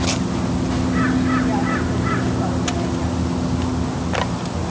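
A bird gives four short, harsh calls in quick succession over a steady low hum. A sharp click near the end is the loudest sound.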